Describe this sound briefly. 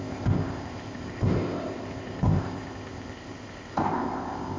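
A volleyball thudding in an echoing racquetball court.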